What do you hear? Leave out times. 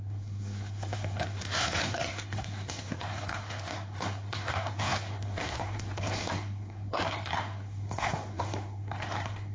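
Unboxing: a cardboard box being opened and paper inserts and plastic packaging handled, with bursts of rustling and crinkling and scattered light taps.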